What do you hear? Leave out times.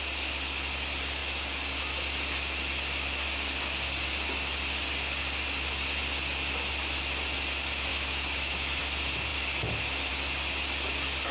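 Ginifon aluminium-profile cutting saw with its motor running and blade spinning, a steady high whine.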